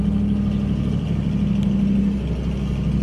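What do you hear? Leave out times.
1967 Dodge 500 grain truck's gasoline engine running steadily as the truck drives slowly across grass.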